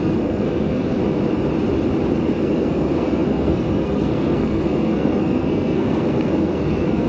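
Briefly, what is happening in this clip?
Airbus A319 cabin noise during the climb-out after takeoff: a loud, steady roar of the jet engines and rushing air, heard from a window seat.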